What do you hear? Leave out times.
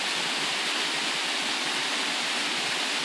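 Small waterfall pouring over a rock ledge and splashing onto the rocks below: a steady, unbroken rush of falling water.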